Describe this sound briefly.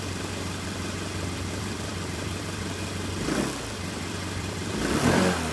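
Honda NHX110 scooter's single-cylinder four-stroke engine running on its newly fitted idle air control valve.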